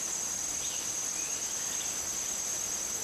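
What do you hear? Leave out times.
Steady high-pitched insect chorus trilling without a break.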